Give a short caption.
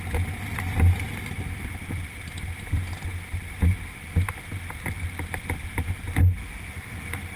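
Motorcycle engine running at low speed, heard muffled through the camera housing as a steady hum.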